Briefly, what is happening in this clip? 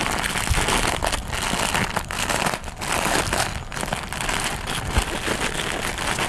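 Clear plastic packaging crinkling and rustling as hands unwrap and handle it. The sound is irregular and crackly.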